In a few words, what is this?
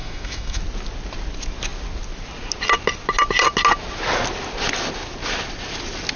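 spoon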